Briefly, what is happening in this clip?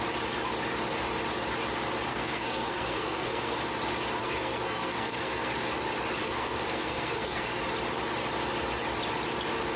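Steady trickle and splash of circulating water in an aquarium, with a faint steady hum under it.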